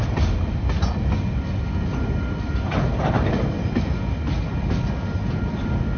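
TasRail freight train's container flat wagons rolling past: a steady low rumble of the wheels on the track, broken by short clicks and clunks as the wheels cross rail joints.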